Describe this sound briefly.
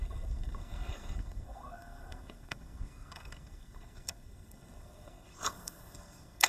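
Water lapping and a low wind rumble around a small fishing boat, broken by scattered light clicks and ticks of rod and line handling.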